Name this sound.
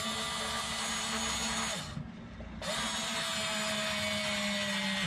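cordless drill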